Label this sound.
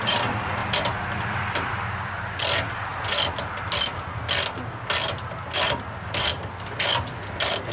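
ratchet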